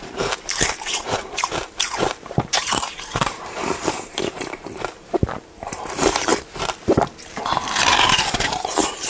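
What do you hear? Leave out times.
A person biting and chewing red dragon fruit: a steady run of short mouth clicks and smacks, with several louder bites spread through.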